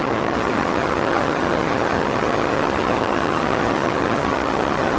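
Steady, even rushing noise that holds the same level throughout.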